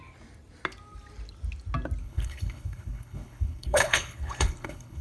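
Wooden spoon stirring thin liquid in an enamelled Dutch oven: sloshing and splashing with scattered knocks and scrapes of the spoon against the pot, loudest about four seconds in.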